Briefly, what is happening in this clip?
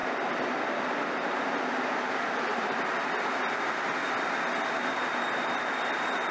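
Rubber-tyred Montreal metro trains in a station. First an Azur train pulls out with a rising whine over its running noise. After an abrupt break, another train runs into the station.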